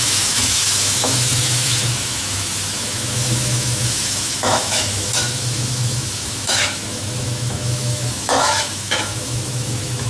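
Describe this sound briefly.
Diced raw pork sizzling loudly in a hot wok with a little oil, the sizzle starting the moment the meat goes in and slowly easing off.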